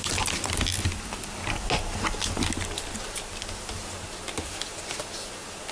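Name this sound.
cat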